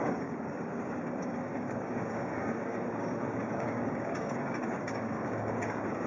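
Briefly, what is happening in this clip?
Heritage electric tram running along street rails, heard from inside its wooden cab.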